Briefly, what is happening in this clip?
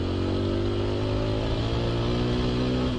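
Motorcycle engine heard from the rider's seat.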